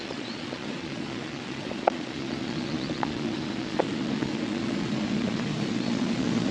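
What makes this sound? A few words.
car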